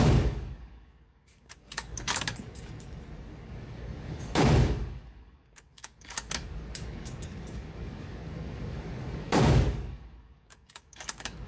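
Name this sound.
rifle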